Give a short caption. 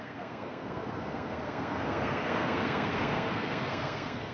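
Sea surf breaking on a beach.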